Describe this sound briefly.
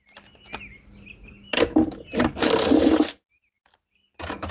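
Cordless impact driver with a socket extension hammering in short bursts on the jet pump's mounting bolts to loosen them.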